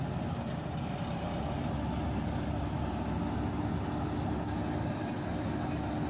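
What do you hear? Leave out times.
Wheat thresher and the engine driving it running steadily while cut wheat is fed in, a constant, dense mechanical noise with a low engine hum underneath.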